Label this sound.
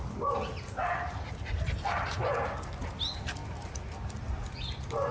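puppy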